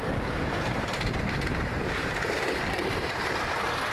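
Loud, steady rush of wind and rolling rail noise at the open window of a moving train as trains pass close alongside, fading near the end.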